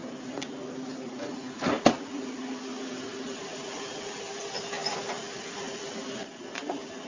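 Steady mechanical hum with a few short metallic knocks of a steel ladle against the pan as the soup is stirred, the loudest two close together a little over one and a half seconds in.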